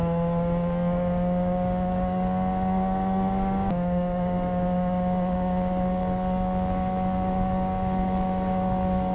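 Suzuki GSX-R sportbike's inline-four engine running under way, its note slowly rising for about four seconds, then a click and an abrupt step down in pitch, after which it holds steady.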